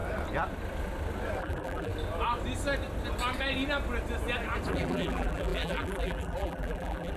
kreuzberg, kottbusser str. - 1.mai, strassensperre u. -verkauf / roadblock, street seller
01.05.2009 22:10 strassenverkauf von getränken an einer strassensperre am rande der auseinadersetzungen zum 1.mai in kreuzberg / street selling of drinks at a roadblock close to the kreuzberg mayday conflicts.